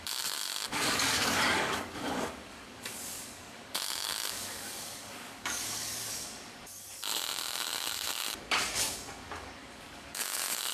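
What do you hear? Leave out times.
Metal fabrication work.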